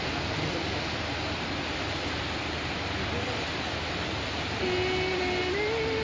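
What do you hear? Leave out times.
Large indoor fountain: water from a central jet and stepped cascades splashing steadily into its pools.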